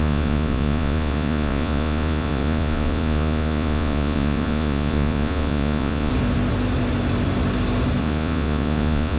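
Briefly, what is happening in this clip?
Suzuki GSF600 Bandit's warm inline-four engine idling steadily during a vacuum leak test on its carburettor intake boots.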